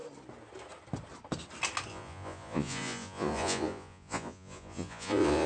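Metal brake line tubing being handled and fed along a car's underbody: scattered light clicks and taps, then a louder dense rattling scrape about five seconds in.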